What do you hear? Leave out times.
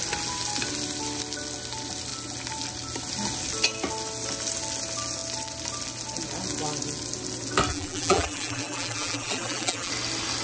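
Marinated beef sizzling as it is stir-fried in a hot pan with garlic: a steady frying hiss, with a few sharp clicks of the utensil against the pan.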